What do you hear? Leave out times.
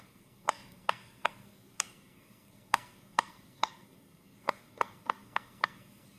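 Silicone pop-it fidget toy having its bubbles pressed through one at a time with a fingertip.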